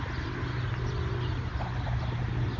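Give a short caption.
Flock of domestic pigeons cooing, soft repeated low coos over a steady low rumble.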